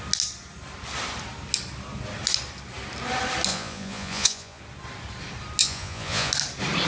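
Sharp, irregular clicks from a spring-assist folding knife being worked in the hand, about ten in all, several coming in quick pairs.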